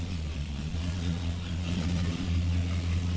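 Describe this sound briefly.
1964 Dodge 330's 383 V8 idling steadily through its minimal, noisy exhaust, swelling in level a few times.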